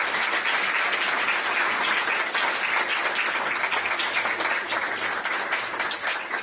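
An audience applauding: steady, dense clapping from many hands, thinning out near the end.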